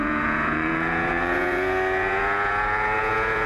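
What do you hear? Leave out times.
2008 Yamaha R6's inline-four engine at racing speed, heard from on the bike over wind rush. The revs drop going into a long corner, hold fairly steady through it.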